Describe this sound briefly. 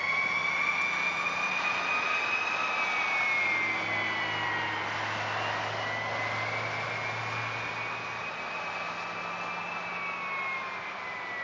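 Fire engine's mechanical siren slowly winding down in one long falling glide.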